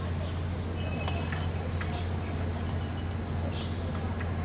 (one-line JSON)
{"title": "Jiaxing Park, Da’an Dist., Taipei City - in the Park", "date": "2015-07-30 17:22:00", "description": "The elderly and children, Bird calls, Traffic Sound, After the thunderstorm\nZoom H2n MS+XY", "latitude": "25.02", "longitude": "121.55", "altitude": "16", "timezone": "Asia/Taipei"}